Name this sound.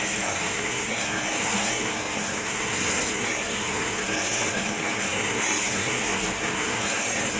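laminating machine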